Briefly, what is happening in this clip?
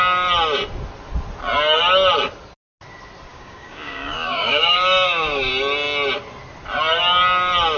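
Red deer stag giving its rutting roar: a series of long, drawn-out roars, each rising and falling in pitch, with short pauses between them.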